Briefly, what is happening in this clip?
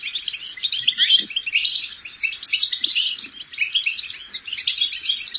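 European goldfinch twittering: a rapid, unbroken stream of bright chirps and trills.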